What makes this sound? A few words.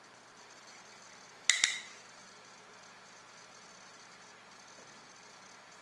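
makeup items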